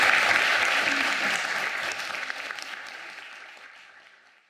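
Audience applauding, the clapping fading out over about four seconds.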